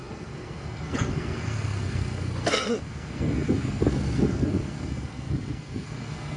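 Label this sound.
crossing alarm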